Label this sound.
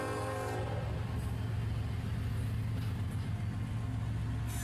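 freight train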